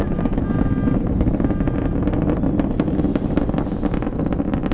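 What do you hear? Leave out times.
Falcon Heavy rocket's 27 Merlin engines heard from the ground during ascent: a steady, deep rumble laced with dense crackling.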